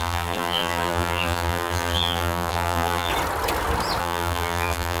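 Bicycle rolling on concrete with a steady low rumble of tyres and wind on the microphone, while small birds chirp briefly about once a second.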